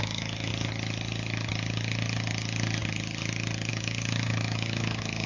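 Small petrol engine of a walk-behind lawn mower running steadily while mowing grass.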